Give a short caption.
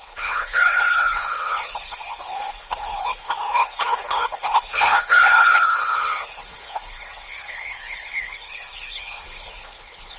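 Chickens.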